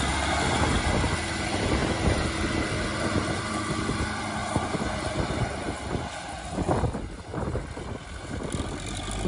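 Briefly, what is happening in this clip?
Belarus 820 tractor's four-cylinder diesel engine running under load as the tractor pushes a front blade through deep mud.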